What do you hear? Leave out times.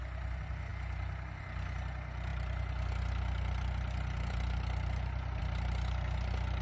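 Mahindra tractor's diesel engine running steadily while it pulls a cultivator through tilled soil.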